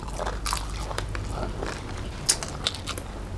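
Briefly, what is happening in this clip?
Two people eating rice and fried fish with their hands, close-miked: chewing with many sharp, irregular mouth clicks.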